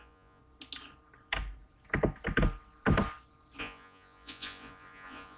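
Computer keyboard keystrokes: about a dozen separate clacks at uneven intervals, the loudest about three seconds in.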